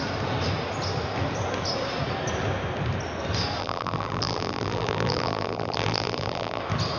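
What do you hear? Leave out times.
Basketballs bouncing irregularly on an indoor sports-hall court, with frequent short high squeaks of sneakers on the floor and indistinct voices in the hall.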